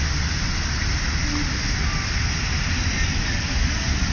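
Steady low rumble with hiss, like the running and road noise of a moving vehicle.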